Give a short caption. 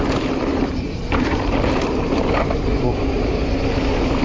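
Chromag Taival hardtail mountain bike riding fast down dry dirt singletrack. Wind rushes over the camera's microphone, with tyre noise and chain and frame rattle over the bumps.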